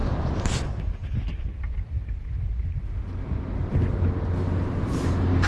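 Wind rumbling on the microphone, a steady low buffeting, with a short rustle or knock about half a second in.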